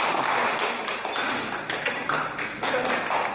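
Audience applauding: a dense round of clapping, loudest at the start and thinning out to scattered single claps toward the end.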